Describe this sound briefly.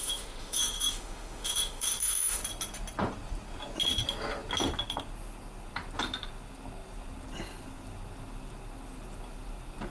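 Ramune soda bottles clinking and knocking against the gas stove's burner grate and pot as they are held into the flame.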